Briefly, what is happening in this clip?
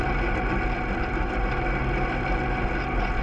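Axial SCX10 Deadbolt RC truck driving through snow, heard from a camera mounted on the truck.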